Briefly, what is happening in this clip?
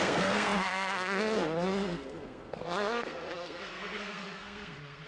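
Two rally cars at full throttle on a gravel stage, one after the other. Each engine note rises and falls as it revs through the gears, loudest as the car passes close.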